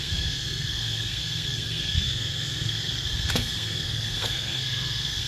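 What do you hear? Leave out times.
Steady chorus of insects, a continuous high drone, over a low rumble.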